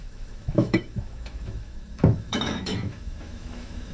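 Kitchenware being handled: a few clinks and knocks as cookware is taken down from a wall cupboard and moved about at the stove.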